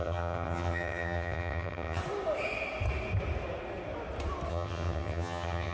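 Badminton doubles rally: a few sharp racket strikes on the shuttlecock, spaced a second or two apart, with low thuds of players' footsteps on the court.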